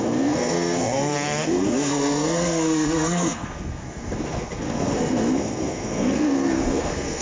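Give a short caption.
KTM EXC enduro motorcycle engine revving in short throttle bursts, its pitch repeatedly rising and falling, with other dirt bikes' engines revving close by.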